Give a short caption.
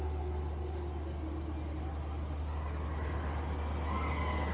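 Steady low rumble and rushing noise aboard a paddle steamer riverboat during the ride, with a few faint wavering tones over it.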